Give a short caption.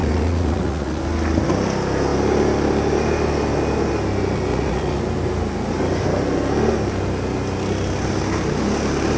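ATV engine running under way, heard up close from the machine carrying the camera, its pitch rising and falling as the rider works the throttle.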